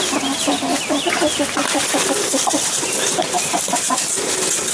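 Domestic chickens clucking faintly, a run of short, irregular clucks.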